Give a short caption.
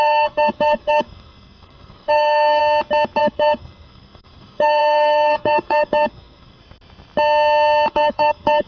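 Computer beep pattern.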